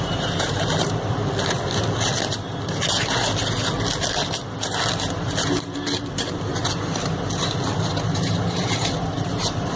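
Crepe paper rustling and crinkling as fingers press and stretch the petals open, in faint, irregular scratchy bursts.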